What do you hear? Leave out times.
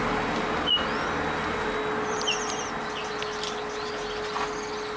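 Small aviary finches giving short, sharp chirps and calls scattered through.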